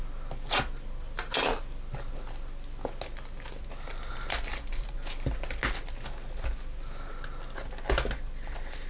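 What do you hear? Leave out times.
Cardboard 2024 Bowman Chrome mini-box being torn open by hand and its foil card packs handled: irregular tearing and crinkling with several sharp taps and ticks.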